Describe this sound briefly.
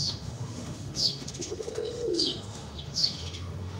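Domestic pigeons cooing, about three low calls that rise and fall, while short high chirps from small birds repeat throughout.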